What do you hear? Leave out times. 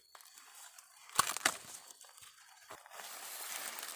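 Dry corn leaves and stalks rustling, with a string of sharp snaps as ears of sticky corn are broken off the stalks by hand.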